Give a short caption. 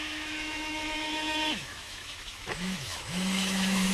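Pro Boat River Jet 23 RC jet boat's electric motor and jet drive whining.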